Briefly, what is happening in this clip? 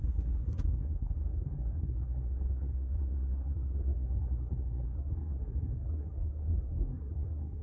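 Road noise heard inside a moving car's cabin: a steady low rumble of tyres and engine at low speed.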